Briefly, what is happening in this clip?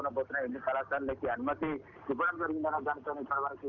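Speech only: a reporter talking in Telugu over a telephone line, the voice thin with its top end cut off.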